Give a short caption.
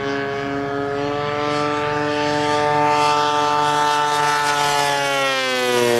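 Radio-controlled model airplane flying overhead, its engine and propeller giving a steady buzzing note that rises and falls with throttle and manoeuvres.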